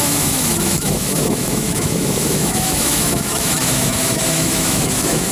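Road traffic heard from a moving bicycle: a steady rumble of motor vehicle engines, with the tones of nearby engines sliding down in pitch and holding for a second or so, and wind buffeting the action camera's microphone.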